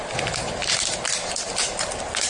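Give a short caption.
Crinkling and crackling of foil and plastic chocolate-egg candy wrappers being handled and peeled, over a steady background hum.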